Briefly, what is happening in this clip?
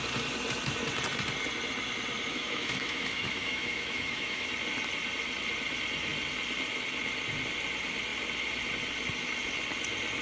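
Black and silver fidget spinner spinning flat on a wooden desk, its bearing giving a steady whir.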